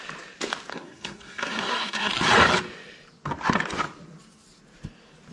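Footsteps crunching and scraping over a debris-strewn floor, in a few bursts, the longest and loudest from about one and a half to two and a half seconds in.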